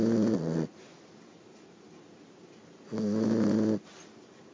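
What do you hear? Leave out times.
A young Boxer puppy snoring in her sleep, close to the microphone.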